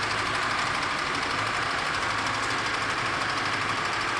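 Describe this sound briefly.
Engine running steadily at an even speed, a rapid, even clatter that neither rises nor falls.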